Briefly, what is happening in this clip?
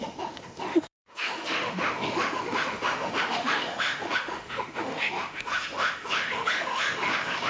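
Macaques calling.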